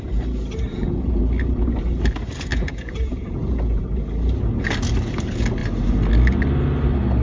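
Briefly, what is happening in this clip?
Off-road vehicle's engine running under load, heard from inside the cab, as it pulls a mud-stuck SUV on a tow strap, with scattered knocks and rattles.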